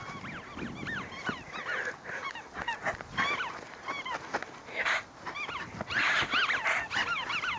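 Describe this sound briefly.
A dog giving many short, high squealing yips in quick succession while running and playing, each one rising and falling in pitch.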